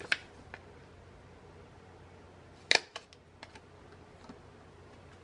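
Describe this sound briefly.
Hand-held hole punch snapping shut through a paper tag.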